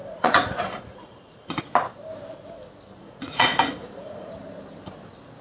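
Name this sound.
spoon and dishes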